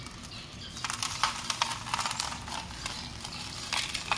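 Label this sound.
bird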